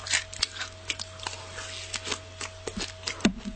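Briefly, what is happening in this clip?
Close-up biting and crunching of frozen matcha shaved ice in the mouth: irregular crisp crackles that come in dense clusters with quieter gaps, as mouthfuls are chewed.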